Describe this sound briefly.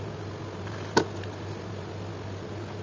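Clear plastic wrapping being peeled off a plush doll, crinkling faintly in short spells.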